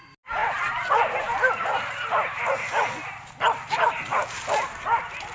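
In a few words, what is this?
dog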